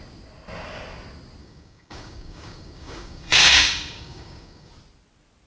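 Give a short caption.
A motorcycle brake-disc bolt cracking loose under a hex key.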